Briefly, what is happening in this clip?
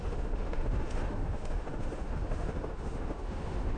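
Wind buffeting the microphone in a steady low rumble, over choppy waves splashing against the side of a small drifting boat.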